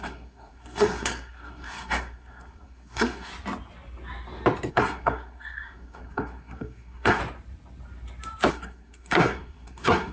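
Chef's knife slicing a jalapeño on a plastic cutting board: irregular sharp knocks of the blade striking the board, about one a second, with the loudest strokes near the end.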